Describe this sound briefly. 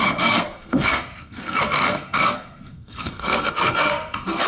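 Several sharp blows of a nylon-faced mallet driving a chisel into cherry to chop the walls of a stopped dado.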